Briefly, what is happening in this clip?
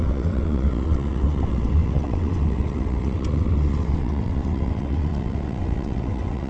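A car driving along a road, recorded from inside the vehicle.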